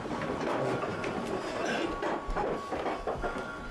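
Classroom chairs and desks being scraped and knocked as a class of children sits down: an irregular clatter of knocks.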